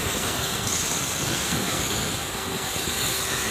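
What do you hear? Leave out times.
Lotus 6-gallon wet/dry shop vacuum running steadily, a constant motor whine over a rush of air, as its hose sucks up a pile of dirt and dust from a tile floor.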